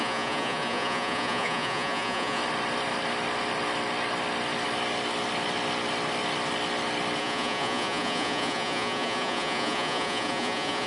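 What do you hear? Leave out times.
Steady hum of a small motor: several fixed tones over an even hiss, unchanging throughout.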